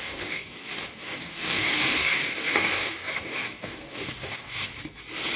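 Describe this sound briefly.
A new car sponge squeezed and kneaded again and again in thick soapy lather: wet squelching with crackling, popping foam, swelling and fading with each squeeze.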